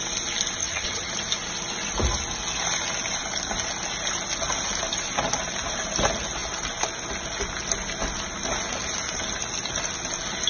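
Sliced onions sizzling in hot oil in a nonstick frying pan as they start to fry for browning, a steady high hiss. A silicone spatula stirring them gives a few light scrapes and taps.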